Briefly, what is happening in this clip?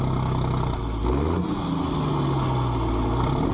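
1988 Mack R model diesel truck engine running loud through straight five-inch dual exhaust stacks with no mufflers, pulling at a steady note.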